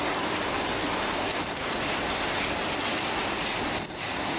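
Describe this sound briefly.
Freight train wagons rolling past.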